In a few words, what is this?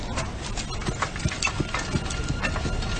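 taps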